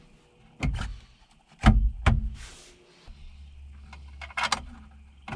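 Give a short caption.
Handling noises from refitting a car stereo head unit and its plastic trim into a dashboard: a string of clicks, taps and knocks.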